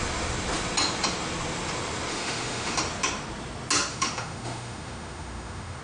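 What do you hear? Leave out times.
Hand tools clinking against a car's front brake caliper and bracket as they are worked onto a caliper bolt.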